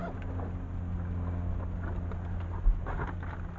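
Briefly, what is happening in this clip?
A steady low hum runs under scattered clicks and knocks from things being handled in a small aircraft's cockpit.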